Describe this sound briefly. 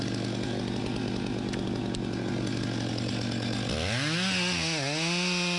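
A low steady rumble.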